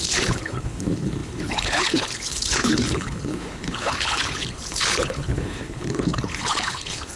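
Wooden oars of an inflatable boat being rowed, dipping and pulling through the water in regular strokes about once every second or so.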